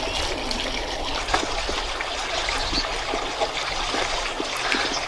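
Steady rushing of a running stream, with scattered faint ticks over it.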